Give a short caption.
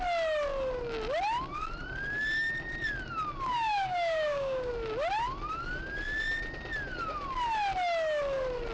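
Police car siren wailing in a slow cycle, heard from inside the pursuing patrol car.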